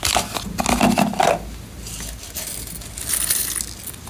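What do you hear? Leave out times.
Sprinkles and confetti poured onto a tray of slime, and plastic toy containers handled, in scattered short crackly bursts.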